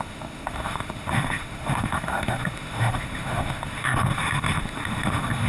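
Border Collie running across grass close to the camera: its footfalls and the rustle of grass come as irregular thuds that grow louder and quicker over the last couple of seconds as it comes near.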